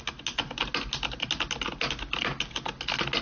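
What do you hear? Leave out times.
Continuous typing on a JetStorm mechanical keyboard with lubed Aqua Zilent silent tactile 67 g switches, an aluminium plate and GMK keycaps: a dense run of rapid keystroke clicks, broken by a few brief pauses.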